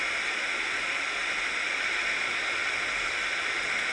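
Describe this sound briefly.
Steady, even hiss heard through a GoPro's waterproof housing while it is towed underwater on a scallop dredge across the seabed.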